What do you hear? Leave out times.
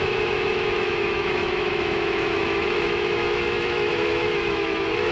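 FPV racing quadcopter's brushless motors and propellers whining steadily at high throttle, the pitch wavering with the throttle, heard from a camera mounted on the drone.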